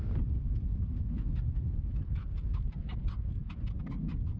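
Wind buffeting the microphone in a steady low rumble, with a quick run of crisp crunches of packed snow starting about a second in and growing denser toward the end.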